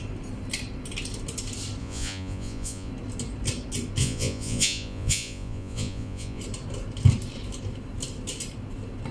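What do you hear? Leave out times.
Irregular small metal clicks and clinks as a stainless blank cap and hinged clamp are fitted by hand onto the outlet port of an air-cooled diffusion pump.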